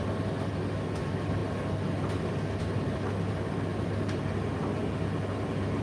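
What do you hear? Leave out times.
Indesit IDC8T3 condenser tumble dryer running mid-cycle: a steady low hum and drum rumble, with scattered light clicks throughout.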